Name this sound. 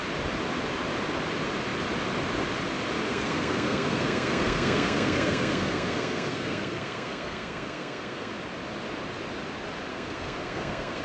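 ocean waves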